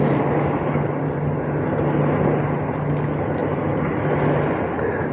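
A small boat's motor running with a steady low hum, under a wash of wind and water noise.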